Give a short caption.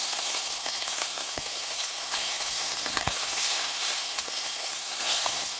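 Shredded chicken, onion, garlic and green chillies sizzling in hot oil in a pot while being stirred with a wooden spatula: a steady frying hiss with scraping and occasional sharper clicks.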